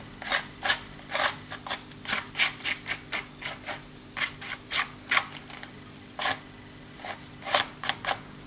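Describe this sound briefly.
Palette knife scraping and dabbing acrylic paint onto a paper journal page.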